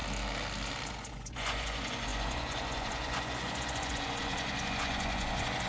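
Electric fillet knife running with a steady motor hum as its blade cuts through a speckled trout, dipping for a moment about a second in.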